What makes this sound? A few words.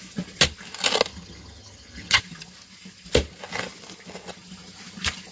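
chopping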